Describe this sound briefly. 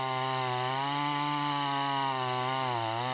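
Solo by AL-KO 652 two-stroke petrol chainsaw running at high revs while cutting through a log. Its engine pitch keeps dipping and recovering as the chain bites into the wood under load.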